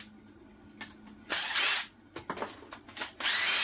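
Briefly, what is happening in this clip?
Cordless drill-driver with a T10 security Torx bit running in many short bursts, backing the screws out of a DeWalt tool battery pack's plastic case.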